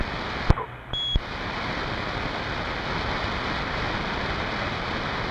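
CB radio receiver static: a steady hiss between transmissions, with a sharp click under a second in, a short high beep just after, and another click.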